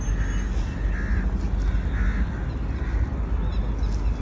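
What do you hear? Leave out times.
Birds calling outdoors: short calls repeated in quick runs throughout, over a steady low background rumble, with a few higher chirps.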